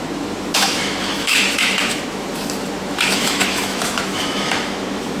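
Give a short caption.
A run of light, irregular clicks and clacks as a bundle of white lipstick-mould tubes is handled and the tubes knock together, over a steady background hum.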